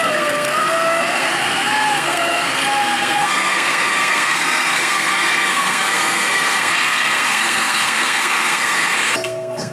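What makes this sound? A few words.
kitchen machine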